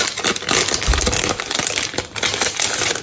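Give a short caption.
Clear plastic wrapping crinkling as it is pulled off a small binder card divider and crumpled by hand, in uneven crackles.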